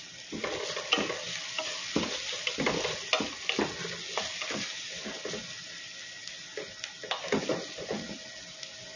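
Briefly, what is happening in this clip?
Chopped onions frying in oil in an aluminium pot, a steady sizzle, with a wooden spatula stirring and scraping the pan in bursts.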